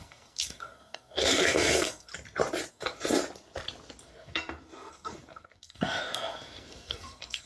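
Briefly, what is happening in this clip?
Close-miked eating sounds: a wooden spoon scraping and knocking against a ceramic bowl and soup pot, with chewing in between.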